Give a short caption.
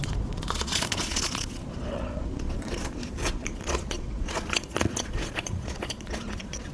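Close-miked biting and chewing of a McDonald's fried pie's crisp pastry crust.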